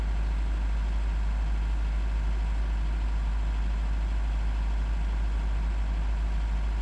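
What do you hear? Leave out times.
Tugboat's diesel engine running steadily, an even deep drone heard on board.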